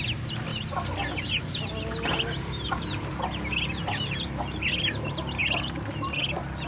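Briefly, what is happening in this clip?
A brood of ducklings peeping constantly, many short high chirps overlapping, over a steady low hum.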